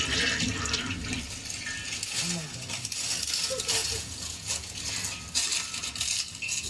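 Wood cooking fire crackling, with dry sticks snapping: many sharp, irregular crackles over a steady hiss.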